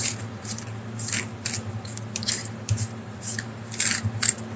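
Round plastic prize tokens clicking and clacking against one another as a hand slides them apart across a tabletop: about a dozen light, irregular clicks.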